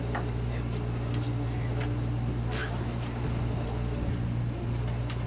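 Steady low drone of a party fishing boat's machinery, one constant hum, with a few short clicks and knocks scattered over it.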